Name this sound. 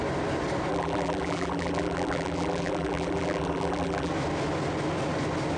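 diesel locomotive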